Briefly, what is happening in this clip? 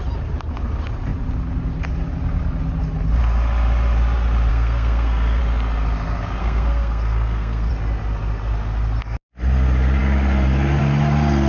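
4x4 SUV engine running while driving over rough ground, its pitch rising and falling with the throttle, with scattered knocks and rattles.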